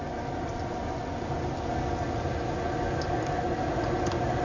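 Floured bay anchovies frying in hot peanut oil in a cast-iron Dutch oven: a steady sizzle and bubbling with scattered small pops, growing a little louder, over the low rumble of the propane burner.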